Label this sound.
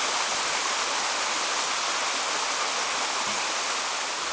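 stream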